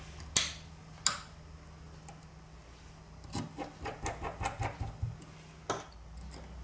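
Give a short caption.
Small clicks, taps and rubs of a smartphone being reassembled by hand, as the battery is laid into the frame and pressed down.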